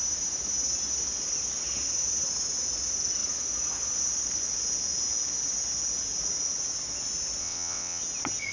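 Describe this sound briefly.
Steady high-pitched insect drone.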